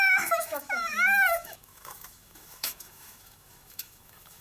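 A young child whining and wailing: a few high-pitched, drawn-out cries that rise and fall, stopping about one and a half seconds in, followed by a couple of faint clicks.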